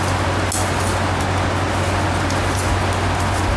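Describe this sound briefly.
Straight metal knitting needles clicking lightly and irregularly as stitches are knitted, over a steady low hum.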